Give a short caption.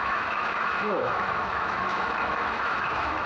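Steady background hiss.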